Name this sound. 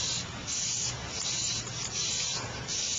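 water splashing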